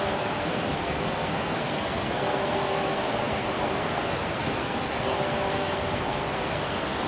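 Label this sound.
breathing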